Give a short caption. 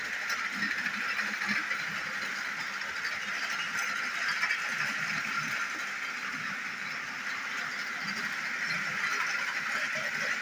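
Battery-powered motorized toy train engines whirring steadily as they pull their cars around a plastic track. The whir swells and fades slowly as the trains move nearer and farther.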